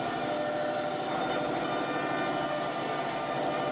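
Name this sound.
CNC router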